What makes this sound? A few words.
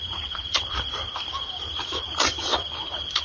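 insects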